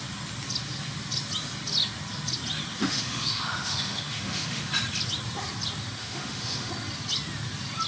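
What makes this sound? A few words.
birds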